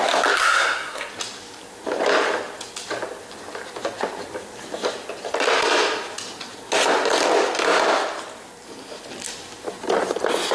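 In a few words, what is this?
dog puzzle toy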